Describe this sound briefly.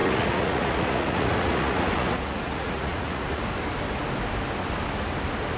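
A freight train rolling past.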